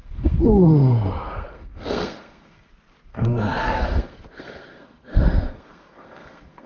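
A mountain biker breathing hard with gasps and two drawn-out falling groans, one about half a second in and another at around three and a half seconds.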